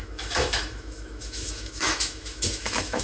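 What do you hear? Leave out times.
A few light clicks and knocks from spice containers being handled.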